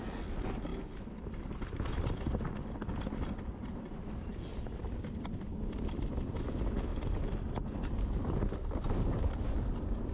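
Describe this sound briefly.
Riding noise of an electric mountain bike on a dirt trail: wind buffeting the camera microphone over the rumble of tyres rolling on dirt, steady with brief dips.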